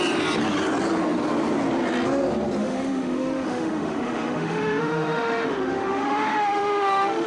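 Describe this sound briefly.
Several winged lightning sprint cars racing, their engines revving together. Their pitches repeatedly climb and drop as the cars accelerate down the straights and back off into the turns, with a few high rising whines standing out as cars pass close.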